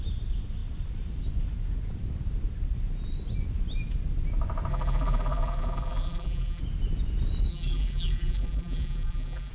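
Small woodland birds chirping and calling over a steady low rumble. A rapid pulsed trill lasts about two seconds near the middle.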